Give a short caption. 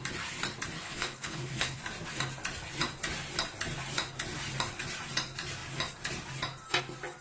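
Long, thin wooden rolling pin working dough on a countertop.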